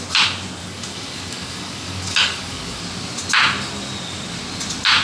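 Kitchen knife slicing through a peeled potato and striking a wooden chopping board: four sharp knocks at uneven intervals, one to two seconds apart.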